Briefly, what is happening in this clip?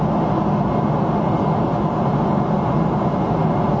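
Steady cabin roar of a Boeing 777 in flight, heard from a window seat beside the jet engine: engine and airflow noise with a faint steady whine.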